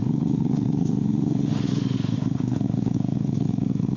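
A dog growling in play: one long, steady, rumbling growl that starts just after the beginning and stops abruptly near the end.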